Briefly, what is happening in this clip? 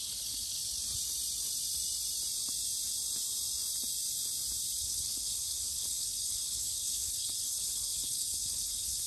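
Steady, high-pitched chorus of insects, unbroken throughout, with a low rumble underneath.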